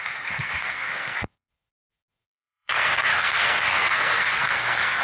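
Congregation applauding. The sound drops out completely for about a second and a half partway through, then the applause comes back louder and slowly fades.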